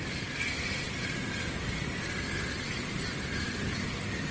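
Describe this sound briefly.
Spinning reel being cranked to retrieve line.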